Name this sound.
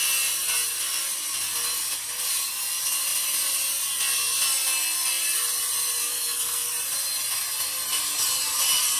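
circular saw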